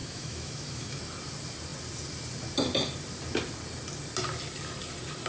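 Whole spices (cumin seeds, star anise, bay leaf, cloves, black cardamom) frying in hot oil in a steel pot: a faint steady sizzle, with a few sharp clicks from about two and a half seconds in.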